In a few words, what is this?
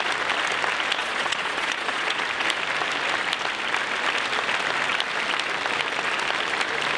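audience applause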